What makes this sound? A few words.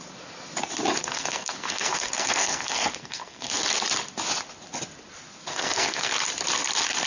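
plastic bag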